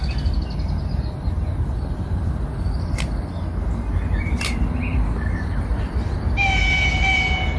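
Distant EP1 electric locomotive sounding its horn: one steady blast of about a second, near the end. Under it a low steady rumble, with two sharp clicks around the middle.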